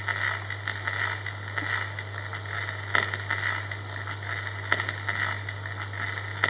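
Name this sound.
room hum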